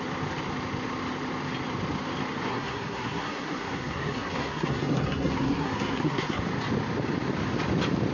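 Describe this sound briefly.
Diesel engines of backhoe loaders running steadily while one breaks down a brick building.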